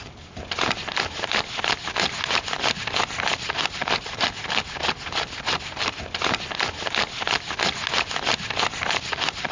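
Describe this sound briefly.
Stack of paper banknotes being counted by hand.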